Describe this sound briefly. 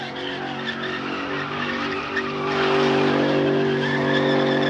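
Chevrolet Silverado pickup doing donuts, its engine held at steady high revs with a few brief dips while the spinning rear tyres screech.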